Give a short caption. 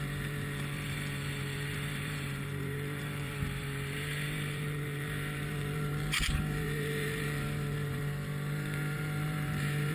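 Engine of a motorised snow vehicle running steadily while ploughing through deep powder, its pitch rising a little and settling back a couple of times.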